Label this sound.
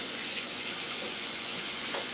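running water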